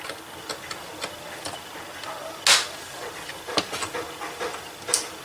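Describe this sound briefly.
Scattered small clicks and taps of a screwdriver and fingers working the Wi-Fi card and its fittings inside an open laptop case.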